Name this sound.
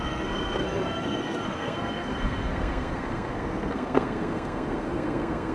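rumble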